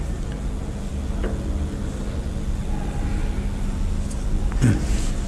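A steady low rumble with a constant low hum, the background noise of the room and sound system during a pause in speech. A faint click comes a little under one and a half seconds in, and a brief voice sound about four and a half seconds in.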